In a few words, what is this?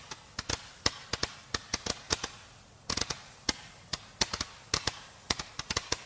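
roman candle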